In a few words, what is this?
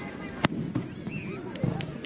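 fireworks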